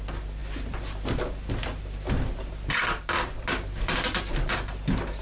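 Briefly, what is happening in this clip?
Short knocks, clicks and scrapes of a plastic Qualcast electric mower deck being handled and shifted.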